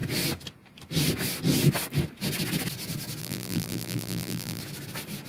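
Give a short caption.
A small metal piece rubbed by hand in quick back-and-forth strokes on a strip of sandpaper, flat-sanding it with a dry, rasping scrape.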